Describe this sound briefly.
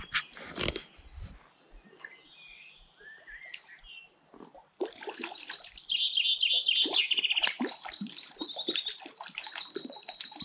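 Songbirds singing in several bouts of rapid, high trills, with gaps between them. Under them come splashing and water noise from a hooked brown trout thrashing at the surface of the river.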